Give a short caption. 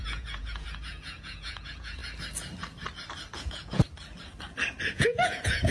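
Laughter, fast and repeated.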